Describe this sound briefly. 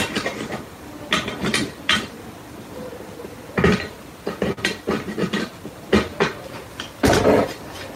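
Plastic tool scraping residue off the steel shell of a WWI German M16 helmet, in short irregular scratching strokes.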